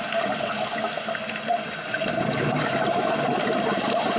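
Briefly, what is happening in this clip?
Scuba diver breathing through a regulator underwater: a hiss on each inhale.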